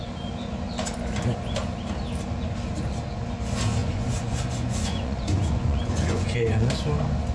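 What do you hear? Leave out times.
Welder tack-welding a sheet-steel patch panel.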